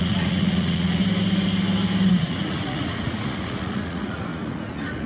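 Steady machine hum from a Primix 40-40 nanomixer setup during a run. After a brief swell about two seconds in, the higher part of the hum cuts off, leaving a lower steady hum.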